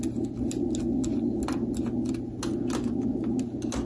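Small screwdriver clicking irregularly against screws and metal parts as screws are taken out inside an opened laptop, over a steady low hum.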